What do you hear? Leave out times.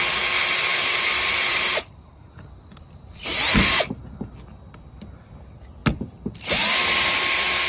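Cordless drill-driver backing out the small screws of a string-trimmer carburetor's primer-bulb cover plate.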